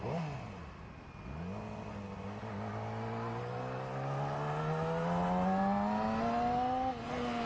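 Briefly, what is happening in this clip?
Yamaha R6 inline-four sport bike engine heard from the rider's position. It gives a few quick throttle blips.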